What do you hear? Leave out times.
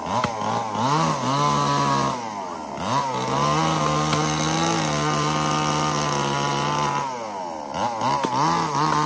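Chainsaw cutting logs.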